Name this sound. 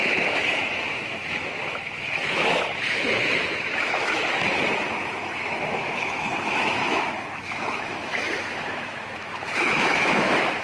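waves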